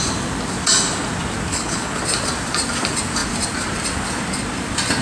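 Small metallic clicks and taps of a brass hose fitting and ball valve being handled and tightened onto the valve of a refrigerant tank, the sharpest about a second in.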